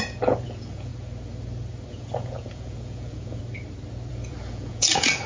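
A person drinking from a plastic bottle: faint swallowing sounds over a steady low hum. Sharp clicks come just after the start and again about five seconds in.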